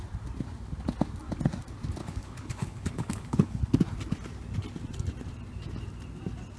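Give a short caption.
Horse cantering on sand arena footing.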